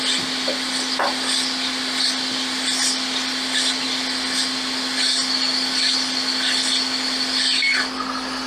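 Hot-air rework station blowing steadily with a constant low hum, heating the solder under an iPhone XR charging IC to lift it off the logic board. A sharp click about a second in, faint ticks of tweezers on the board, and a brief louder noise near the end.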